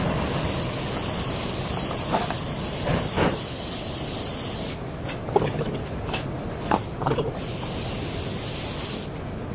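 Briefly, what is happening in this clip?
A steady hiss that drops out briefly several times, with scattered clicks and knocks of parts being handled.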